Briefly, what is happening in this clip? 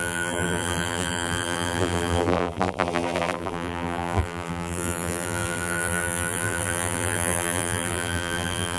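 Electric skateboard riding on asphalt: its hub motors give a thin whine that rises and falls a little with speed, over the steady rumble of urethane wheels rolling.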